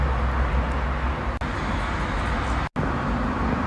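Steady low background rumble of distant road traffic, cutting out briefly about three seconds in.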